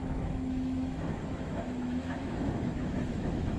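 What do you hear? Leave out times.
A long-reach excavator's diesel engine and hydraulics running steadily under work.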